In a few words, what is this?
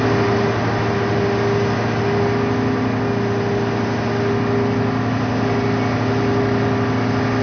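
crane engine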